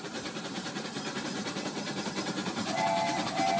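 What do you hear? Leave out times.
RailKing toy train running along its track, a steady motor whir and rapid wheel rattle growing gradually louder.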